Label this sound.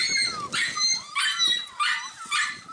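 puppy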